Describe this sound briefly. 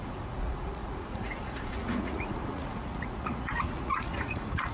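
Newborn chinchilla kits squeaking.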